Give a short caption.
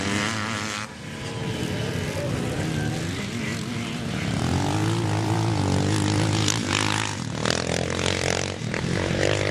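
Vintage motocross motorcycle engines revving hard as the bikes race past, the pitch rising and falling over and over as the riders open and close the throttle.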